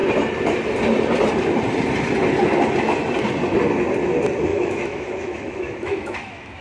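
Passenger coaches of the Humsafar Express rolling past close by: a steady rumble of wheels on rails with scattered clicks. The sound drops away about six and a half seconds in.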